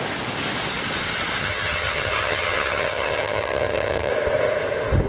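KNDX (potassium nitrate–dextrose) solid rocket motor firing on a static test stand, its exhaust a loud steady hiss with a tone building in it over the last couple of seconds. About five seconds in comes a sudden low thump, and the hiss drops away to a lower, rougher rumble of flame.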